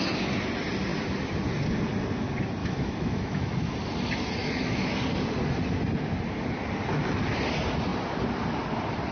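Wind blowing across the microphone at the water's edge: a steady rushing noise with a low rumble and no clear events.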